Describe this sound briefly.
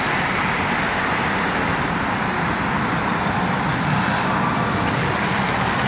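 City street traffic.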